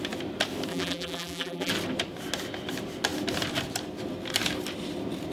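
A sheet of paper crinkling and crackling in irregular clicks as fingers press and crease it against a metal housing to trace its shape. Near the end, scissors start cutting the paper.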